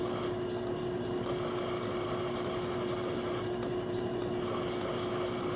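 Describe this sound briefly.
Small metal lathe running steadily with a constant hum as its tool bit turns a small part.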